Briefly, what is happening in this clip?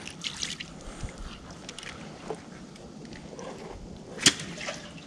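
A hooked crappie is reeled up and lifted out of the water, with soft splashing and scattered small clicks and rustles of handling.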